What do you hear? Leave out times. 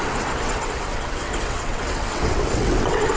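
Beach-casting fishing reel being wound in.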